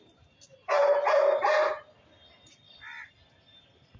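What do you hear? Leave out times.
Crows cawing.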